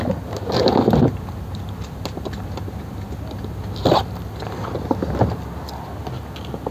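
Large cardboard box being handled and tipped up on a table: crunching and scraping of cardboard for about a second and a half, then two short knocks as it is shifted back down.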